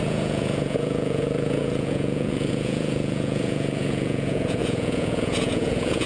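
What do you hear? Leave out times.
KTM 350 EXC-F single-cylinder four-stroke dirt bike engine on the trail, its pitch rising and falling with the throttle and dropping briefly a few times as the rider rolls off. Brief clicks and scrapes from brush and ground hitting the bike come through over the engine.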